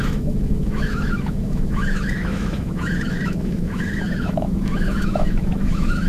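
Steady wind and water noise on a small open boat, with a spinning reel being cranked: a repeating squeaky whir about three times every two seconds as the line is retrieved.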